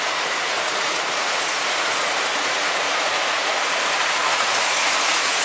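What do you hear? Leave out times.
HO-scale model trains running on the layout track: a steady rolling hiss of the wheels on the rails, with a faint electric-motor whine that comes and goes.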